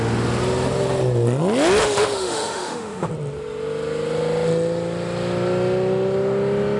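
Porsche 911 GT3 flat-six engine revving as the car pulls away. About one and a half seconds in, one sharp rev climbs in pitch and falls back, then a steady engine note rises slowly as the car accelerates off.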